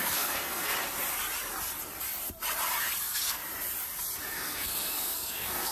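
Automatic car wash working over a truck, heard from inside it: water jets spraying and brushes scrubbing against the body in a continuous hissing, rubbing wash that swells and fades.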